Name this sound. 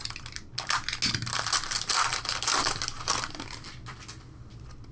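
card pack wrapper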